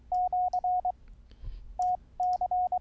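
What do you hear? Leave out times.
Morse code sidetone from the EhoCW software, keyed by hand on iambic paddles: one steady tone sent as dits and dahs in letter groups at about 23 words per minute, with faint clicks alongside.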